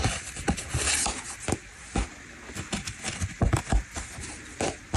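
Paper sticker cards being handled and flipped between fingers: quiet rustling slides and scattered clicks, with a few sharper taps about three and a half to four seconds in and again near the end.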